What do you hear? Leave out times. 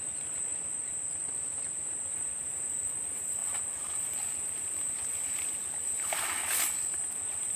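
Steady high-pitched drone of insects, with soft rustling of a cast net being hauled in by hand.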